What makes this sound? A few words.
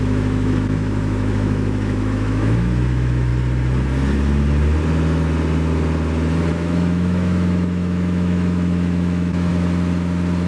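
tractor engine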